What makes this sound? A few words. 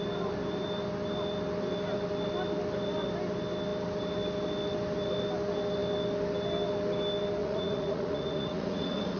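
fire truck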